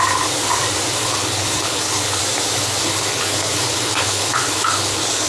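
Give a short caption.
Green beans sizzling softly in a nonstick wok while diced carrots are scraped in from a bowl with a wooden spatula.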